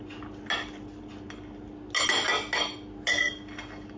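Cutlery clinking against a plate while food is cut and spread: one clink about a second in, a quick cluster of clinks just after two seconds, and one more ringing clink a second later. A faint steady hum sits underneath.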